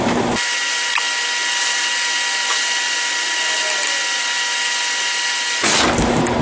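Mostly a faint steady electrical hum with one sharp click about half a second in. About five and a half seconds in, tracing paper rustles loudly as it is handled, followed by a few light taps.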